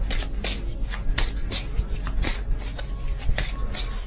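Tarot cards being shuffled and handled, a run of quick, irregular papery snaps and flicks a few times a second.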